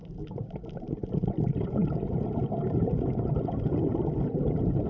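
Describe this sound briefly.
Scuba diver breathing underwater through a regulator.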